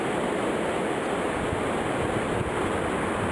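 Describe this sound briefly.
Swollen, muddy flood-stream rushing over a stony bed and spilling over a stone edge.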